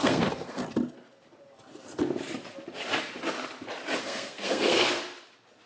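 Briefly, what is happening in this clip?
Shrink-wrapped card boxes being pulled from a cardboard shipping case and stacked, with scraping and rustling of cardboard and plastic wrap in three bursts.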